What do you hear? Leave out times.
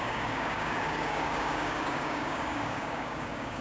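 Outdoor rush of road traffic with a low rumble.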